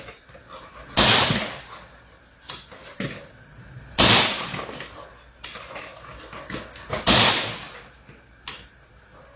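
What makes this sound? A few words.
BB pistol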